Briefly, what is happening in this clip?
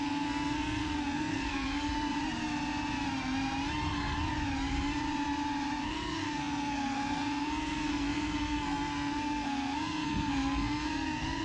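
Small FPV drone's electric motors and propellers whining steadily, the pitch wavering up and down slightly as the throttle changes.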